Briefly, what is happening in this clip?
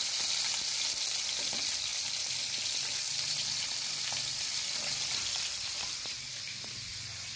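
Koi fish frying in hot oil, a steady dense sizzle.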